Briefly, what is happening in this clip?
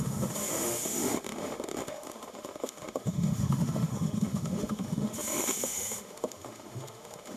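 Scuba diver breathing through a regulator underwater.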